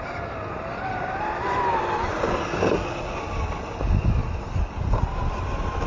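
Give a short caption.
Traxxas TRX-4 RC crawler's electric motor and gearbox whining.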